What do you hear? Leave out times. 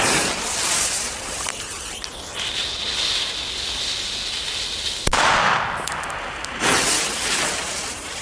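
Funke 'Blauer Berber' firecrackers going off.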